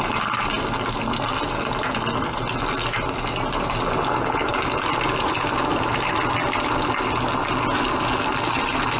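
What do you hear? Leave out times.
Flour-coated chicken pieces deep-frying in a pan of hot oil: a steady sizzling hiss of bubbling oil that grows louder as more pieces go in.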